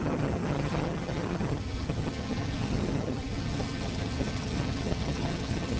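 Drone's electric motors and propellers humming on one steady pitch, recorded by the drone's own camera, with wind buffeting the microphone.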